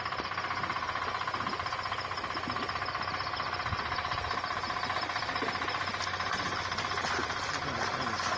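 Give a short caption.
Steady chorus of frogs and insects from flooded rice paddies: fast pulsing trills at several pitches at once.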